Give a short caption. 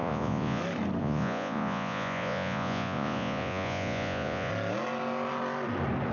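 A mega truck's engine revving hard as it races through dirt and mud, the revs climbing and dropping again and again.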